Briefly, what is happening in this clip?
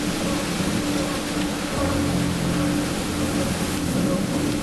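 Heavy rain and storm wind as a loud, continuous hiss, with a steady low hum underneath that drops out and returns a few times.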